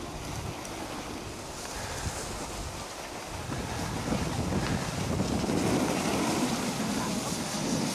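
Wind rushing and buffeting on the camera microphone, getting louder in the second half.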